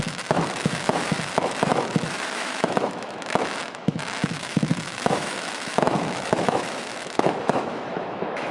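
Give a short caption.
A 48-shot 500-gram consumer fireworks cake firing.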